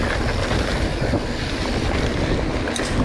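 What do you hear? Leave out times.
Wind buffeting the action camera's microphone over the rumble of mountain bike tyres rolling on a dirt trail at speed, with a few small rattles and clicks from the bike.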